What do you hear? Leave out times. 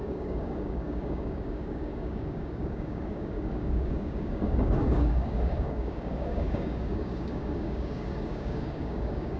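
Passenger train running on the rails.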